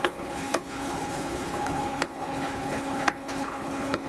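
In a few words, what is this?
hammer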